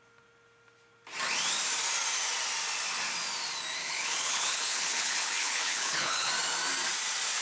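Cordless drill starting up about one and a half seconds in and running fast, its motor whine dipping and rising again as the speed changes.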